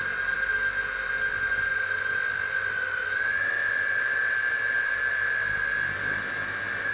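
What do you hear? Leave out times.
Tarantula X6 quadcopter's brushed motors and propellers whining at a steady high pitch, heard up close through the keychain camera riding on the drone.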